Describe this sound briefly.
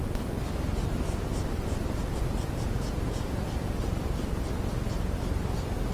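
Steady low hiss and rumble from a trail camera's microphone.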